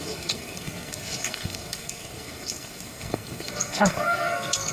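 Scattered light clicks and knocks, and a short wavering animal call about four seconds in.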